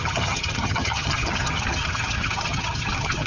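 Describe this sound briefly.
Water trickling from a small pipe in a stone embankment wall and splashing into a pond: a steady, continuous splashing hiss, with a few brief low rumbles.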